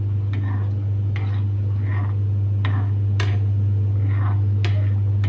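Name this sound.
spoon stirring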